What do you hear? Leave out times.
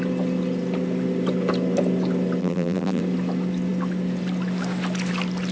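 Boat motor running steadily, a constant low hum with a few faint ticks over it.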